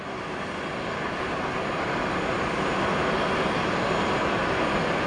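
Jet aircraft engine noise on an airport apron: a steady rushing hum with a faint whine, growing slowly louder.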